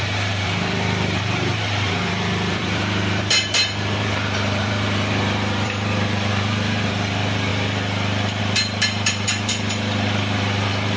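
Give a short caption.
Hydraulic forklift tire press running with a steady low hum while a solid tire is pressed down on its lock-ring rim.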